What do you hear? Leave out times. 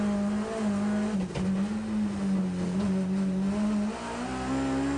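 BMW E30 M3's four-cylinder engine heard inside the cabin, held at high revs near 7,500 rpm under hard throttle.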